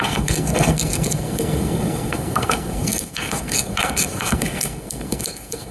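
A small metal pick scraping and clicking as it digs caked, oily gunk out of the bar-mount area of a Poulan Woodshark chainsaw, clearing the clogged bar-oil feed. The scratches come irregularly, faint at first and sharper and louder from about halfway.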